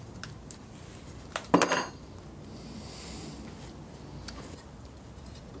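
A metal hand tool set down on a wooden workbench: one sharp clatter with a brief ring about two seconds in, with a few light clicks of handling around it.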